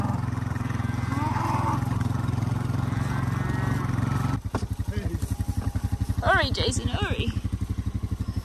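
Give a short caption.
A herd of beef cattle mooing and bawling over the steady hum of a small farm vehicle's engine.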